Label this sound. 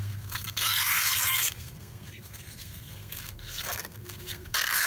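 scissors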